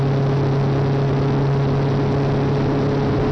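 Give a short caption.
Motorcycle engine running while riding, heard from the bike itself over wind and road noise.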